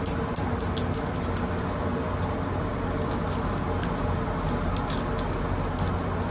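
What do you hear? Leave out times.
Scattered light clicks and crinkles of a clear plastic bento container and a small condiment sachet being handled and squeezed, over a steady low hum.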